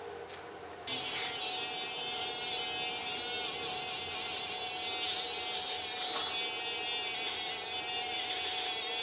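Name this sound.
hair clippers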